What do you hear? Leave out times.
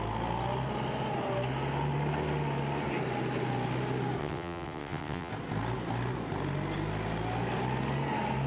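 Diesel engine of a ten-wheel dump truck running and revving up and down several times as its raised tipper body is lowered after dumping soil.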